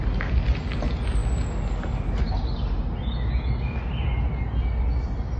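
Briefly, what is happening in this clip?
Outdoor background noise: a steady low rumble and hiss.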